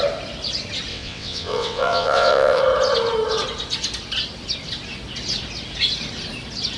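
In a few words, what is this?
rooster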